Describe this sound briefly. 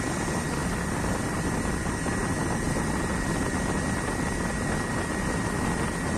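BMW M52TU straight-six engine idling steadily, heard close up in the engine bay, with a steady high whine running through it.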